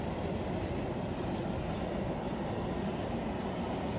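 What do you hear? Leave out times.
Freight train of open-top wagons rolling past close by: a steady, loud rumble of wheels on rail with repeated clicks of wheelsets crossing rail joints.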